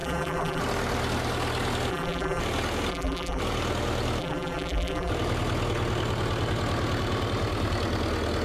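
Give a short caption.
International B275 tractor's four-cylinder diesel engine idling steadily.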